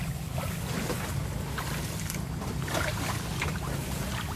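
Water sloshing, with scattered small splashes, over a steady low rumble.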